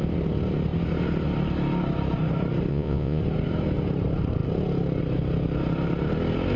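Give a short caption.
Single-cylinder four-stroke engine of a Honda CRF trail bike running under way, its pitch rising and falling as the throttle is opened and closed. Late on, one sharp click.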